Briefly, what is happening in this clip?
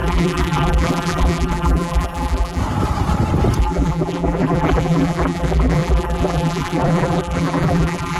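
Royal Enfield Himalayan motorcycle's single-cylinder engine running as the bike is ridden along a rough dirt track.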